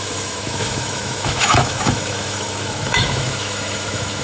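Pork rib pieces sizzling as they start to fry in a pot of oil and butter with soffritto: a steady hiss, broken by a few short knocks, the sharpest about three seconds in.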